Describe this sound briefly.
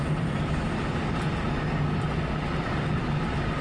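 Steady rumble and hum of a passenger train running along the rails, heard from inside the coach.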